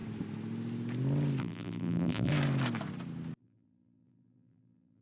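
Lexus GX SUV's V8 engine revving twice under load as it climbs over rock, with tyres crunching and cracking on stones. About three and a half seconds in, this cuts to the same engine heard faint and distant, still rising a little in pitch now and then.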